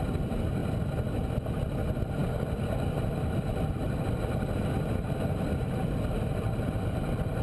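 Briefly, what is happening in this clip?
Steady wind rumble buffeting a handlebar-mounted action camera's microphone on a bicycle descending at close to 50 mph, with tyre road noise mixed in. It stays loud and unbroken throughout.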